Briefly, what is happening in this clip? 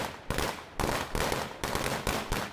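A long string of firecrackers going off on the ground.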